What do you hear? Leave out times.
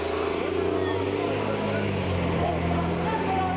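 City bus engine running as it passes in street traffic.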